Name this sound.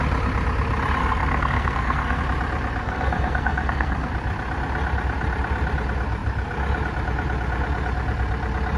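truck engine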